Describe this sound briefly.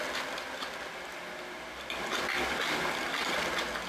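Close-up eating sounds: chewing, and a plastic fork scraping and clicking against a plastic takeout tray and a small plastic dip cup.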